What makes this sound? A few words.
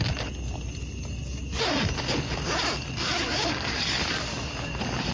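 zipper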